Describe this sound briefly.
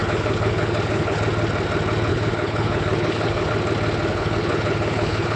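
Case International combine's diesel engine running at a steady pitch as the machine drives slowly up with its corn head attached.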